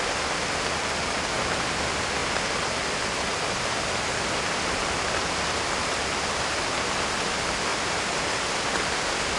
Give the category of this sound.
Soundscapes > Nature